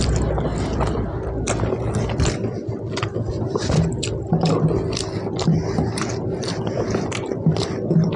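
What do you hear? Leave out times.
Close-miked chewing of a mouthful of rice and mutton curry, full of wet mouth and lip clicks, with fingers mixing rice on a banana leaf. A faint steady hum runs underneath.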